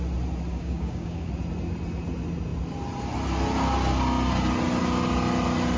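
Carbureted 436-cubic-inch small-block Chevy V8 stroker running on an engine dyno, heard from behind the control-room glass. About three seconds in it gets louder and settles into a steady pitch, held by the dyno near 3,900 rpm.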